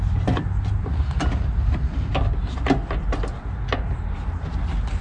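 Irregular light clicks and taps, about eight in five seconds, as small engine parts are handled while rubber grommets are pushed into place.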